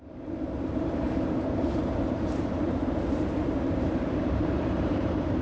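Steady outdoor road-traffic noise: a low rumble with a constant engine hum, fading in after a moment of silence.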